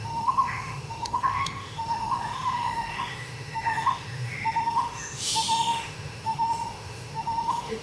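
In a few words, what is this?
birds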